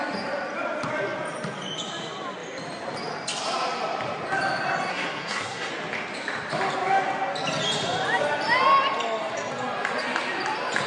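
Sounds of a basketball game in a gym: a ball bouncing on the hardwood court and sneakers squeaking, under the voices of players and spectators calling out, all echoing in the hall.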